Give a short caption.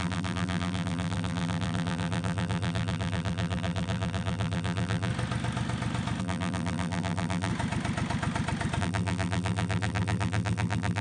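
Lister LPW3 three-cylinder marine diesel running steadily on a test stand, with a rapid, even beat of firing pulses.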